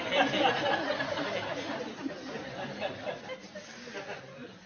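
Audience laughing and murmuring after a joke, the laughter slowly dying away.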